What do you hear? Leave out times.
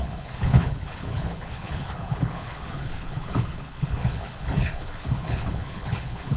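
Wooden spoon stirring and working a thick pot of bula (enset-starch) porridge.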